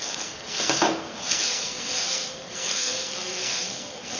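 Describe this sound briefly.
Metal spatula working fried rice on a hot teppanyaki griddle: a few light clicks.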